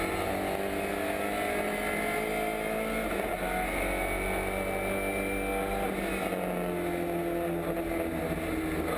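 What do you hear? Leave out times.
1965 Lotus Cortina race car's twin-cam four-cylinder engine at racing speed, heard from inside the cabin. The revs climb and fall through the gears.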